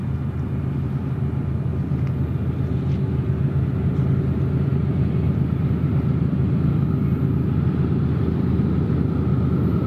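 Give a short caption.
GE ES44AC diesel-electric locomotives, with GEVO V12 diesel engines, pulling an intermodal freight train. They make a steady low engine drone that grows slightly louder as they approach and pass.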